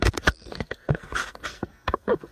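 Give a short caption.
Camera handling noise: a rapid, irregular series of loud knocks, bumps and rubbing as the camera is moved around by hand.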